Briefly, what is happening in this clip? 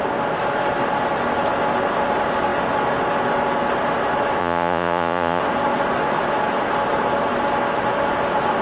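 Warner & Swasey turret lathe running under power with its spindle turning, a steady mechanical whine with constant tones from the gear-driven headstock and drive motor.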